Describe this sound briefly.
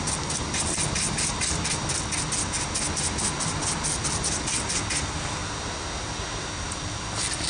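Bristle paintbrush scrubbing a thin, watery grey paint wash into textured model rock castings, in four spells of rapid scratchy strokes with short pauses between.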